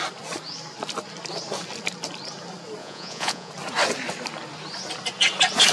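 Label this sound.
monkey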